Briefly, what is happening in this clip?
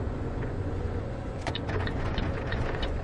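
Car driving: steady engine and road rumble.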